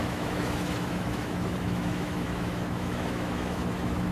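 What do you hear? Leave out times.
Motorboat engine running at a steady cruising speed, a constant hum, with water rushing past the hull and wind buffeting the microphone.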